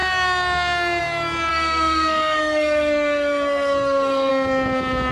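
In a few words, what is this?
siren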